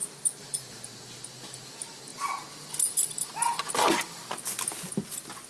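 Weimaraner's collar tags jingling and clicking lightly as she mouths and chews a cicada on a wooden deck, with a sharp knock about three and a half seconds in.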